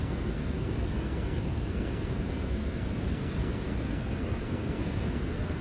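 Water rushing steadily out of a dam spillway: a constant, even noise, heaviest in the low end.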